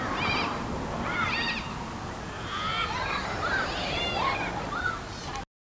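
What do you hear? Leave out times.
Children's high-pitched shouts and calls, several short rising-and-falling yells one after another, over the general noise of play on the pitch.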